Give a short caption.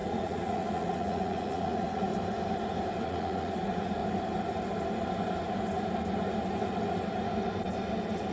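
An engine running steadily: a constant hum with several unchanging tones.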